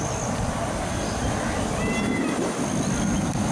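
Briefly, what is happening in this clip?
Indian peafowl calling.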